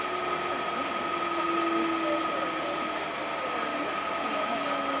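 JR Central 211 series 5000 electric train running slowly alongside a station platform, heard from the driver's cab: steady running noise with a constant high tone and a lower hum that drifts slightly down in pitch.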